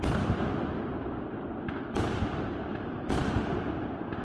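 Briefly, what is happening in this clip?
Aerial fireworks bursting in a steady barrage.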